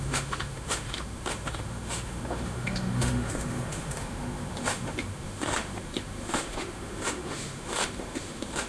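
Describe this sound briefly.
Close-miked chewing of crunchy raw salad, iceberg lettuce and red cabbage, with many sharp, irregular crunches.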